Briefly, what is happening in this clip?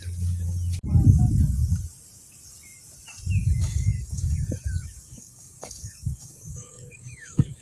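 Bolo knife chopping at thin bamboo branches.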